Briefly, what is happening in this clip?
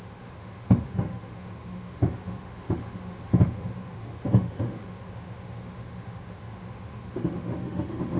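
Distant aerial firework shells bursting.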